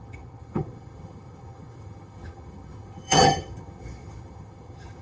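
A single sharp clink of kitchenware knocking together about three seconds in, ringing briefly, after a fainter knock near the start.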